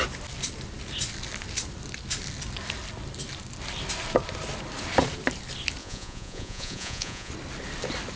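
Hands breaking lumps of black sesame filling into pieces on a wooden chopping board: scattered light taps and clicks, with a few sharper knocks about halfway through.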